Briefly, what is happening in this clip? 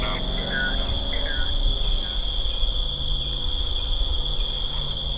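Night insects chirring in one steady, unbroken high-pitched tone, over a low rumble.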